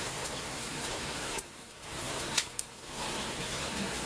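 A steady rush of running water from the aquaponics system, twice dropping away briefly in the middle. Over it come a few sharp clicks as hydroton clay pebbles go into the plastic net pot.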